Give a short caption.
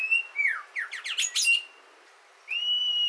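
White-rumped shama (Sumatran murai batu) singing: a varied run of loud, clear whistles, arched and sweeping notes and quick rising phrases.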